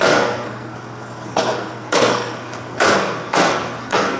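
A series of sharp knocks or clacks, about eight in all and unevenly spaced, each dying away quickly as it echoes, over a faint steady low hum.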